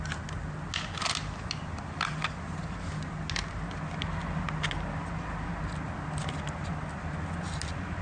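Plastic case and parts of an opened power bank being handled: a handful of short, sharp clicks and taps, most of them in the first half, over a faint steady low hum.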